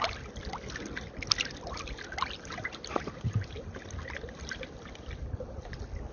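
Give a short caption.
Small river waves lapping and slapping against the bank and driftwood at the water's edge, with irregular little splashes and drips.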